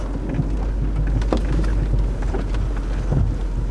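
Rain hitting the windshield and roof of an off-road vehicle, heard from inside the cabin as many scattered small ticks over the vehicle's steady low rumble as it creeps along.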